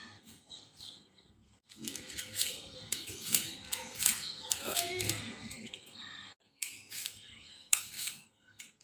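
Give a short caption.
Vegetable peeler scraping the skin off raw potatoes.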